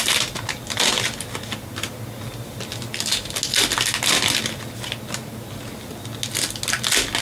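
A 2019 Panini Donruss baseball card pack's wrapper crinkling and tearing as it is pulled open by hand. It comes in three bursts of crackle: near the start, around three and a half to four and a half seconds in, and near the end.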